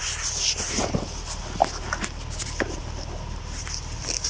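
Handling noise: scattered rustling and a few small clicks as the black plastic water feed tube and plastic parts are handled, over a faint steady low hum.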